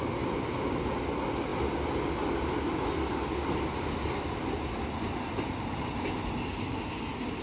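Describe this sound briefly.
Class 060-DA diesel-electric locomotive running at a steady rumble.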